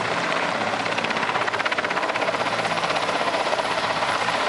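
Helicopter running, its rotor blades chopping in a fast, even rhythm that is clearest around the middle, over a steady engine and rotor noise.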